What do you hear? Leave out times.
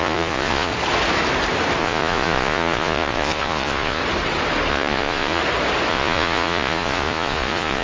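Small waterfall cascading over rocks.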